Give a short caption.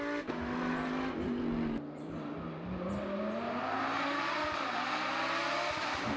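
Lamborghini Huracán Super Trofeo race car's V10 engine revving hard, its pitch climbing again and again through the gears and dropping at each shift.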